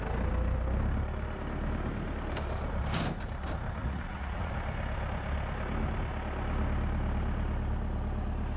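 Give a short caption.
Fendt tractor's diesel engine running steadily, picking up speed now and then as the front loader's hydraulics lift and tip a bundle of firewood. A few sharp clanks from the loader and bundler.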